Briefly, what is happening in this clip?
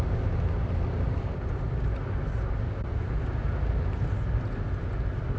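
Steady road noise inside a moving car: tyres running on a concrete highway and the engine under way, a low even rumble with no change in pace.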